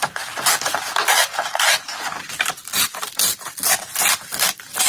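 A printed paper collage sheet being handled, folded and creased by hand: a quick run of short, crisp paper rustles and rubs.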